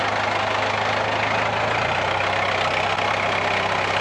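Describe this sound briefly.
Massey Ferguson tractor engine running steadily at a low speed, heard from the operator's seat as it drives the loader through shallow flood water.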